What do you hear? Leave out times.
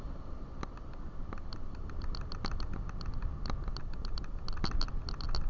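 Scooter ride: steady low wind rumble on the microphone.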